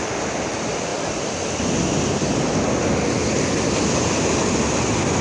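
Steady rush of river rapids and a small waterfall, with wind buffeting the microphone. It gets louder and rougher from about one and a half seconds in.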